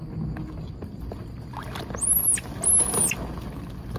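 Two short, very high-pitched animal squeals, each rising and then falling in pitch, one right after the other about halfway through.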